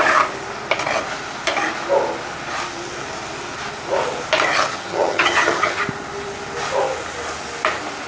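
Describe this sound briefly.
Steel spoon stirring and scraping sliced beetroot in a clay cooking pot, with irregular scrapes and knocks over a steady sizzle of the frying curry.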